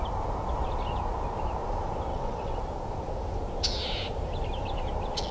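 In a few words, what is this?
bird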